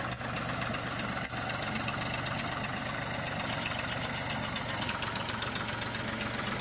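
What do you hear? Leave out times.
Diesel farm tractor engine running steadily while pulling a loaded trailer.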